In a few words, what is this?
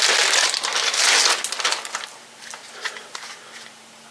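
plastic bag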